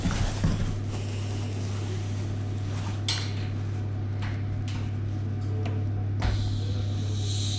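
A radiator valve being turned by hand to isolate the freshly filled radiator: a few light clicks over a steady low hum and hiss. A higher hiss comes in about two-thirds of the way through.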